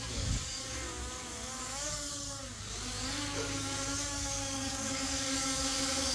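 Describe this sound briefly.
H23 GPS quadcopter drone's motors and propellers whining steadily in flight.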